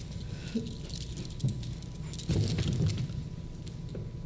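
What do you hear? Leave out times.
Leather restraint straps being fastened, their metal buckles clinking and rattling, with a few short knocks.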